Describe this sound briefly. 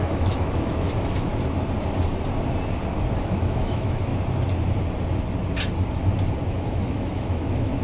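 Tyne and Wear Metrocar running through a tunnel, heard from inside the car: a steady low rumble of wheels and running gear, with a few sharp clicks from the track.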